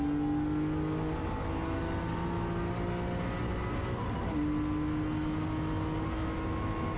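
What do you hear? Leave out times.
BMW E46 M3's 3.2-litre S54 straight-six, heard from inside the cabin on a track lap. Its pitch climbs under acceleration and falls away under braking and at gear changes, several times over.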